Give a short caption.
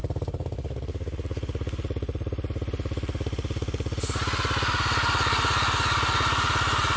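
Power ice auger drilling holes through lake ice.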